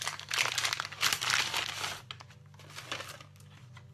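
Paper wrapping crinkling and rustling as a package is unwrapped by hand, in quick bursts for about two seconds, then dying down with one last rustle about three seconds in.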